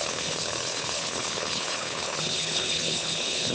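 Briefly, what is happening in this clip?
Pneumatic rock drill, air-fed by a tractor-driven compressor, hammering steadily into hard rock.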